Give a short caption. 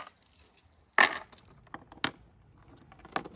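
Heavy steel chain clinking and rattling as it is handled, a run of sharp metallic clicks with short quiet gaps.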